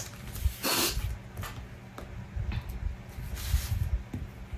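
Light rustling and handling of paper and craft pieces over a low steady hum, with a short rushing sound about a second in.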